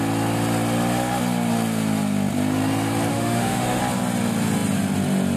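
Yamaha XMAX 250 scooter's single-cylinder engine revving up and down several times through its hollowed-out stock muffler, fitted with a stainless slip-on link pipe. The exhaust note stays smooth and mellow despite the drilled-out muffler.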